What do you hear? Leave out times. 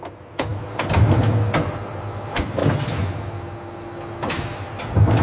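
Stainless-steel cheese molding press at work.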